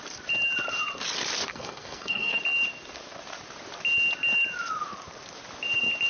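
A hunting dog's beeper collar sounding a high, short double beep about every two seconds, the steady pattern a beeper gives when the dog stands on point. Twice a short falling tone sounds between the beeps, over footsteps and brush rustling through undergrowth.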